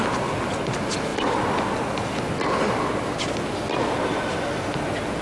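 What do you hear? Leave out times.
Tennis serve and rally.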